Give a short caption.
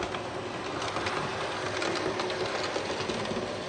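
Märklin H0 model trains (Ludmilla diesel locomotives hauling wagons) running on metal M-Track, climbing a viaduct: a continuous rolling noise with rapid clicking of wheels over rail joints and a faint motor whine.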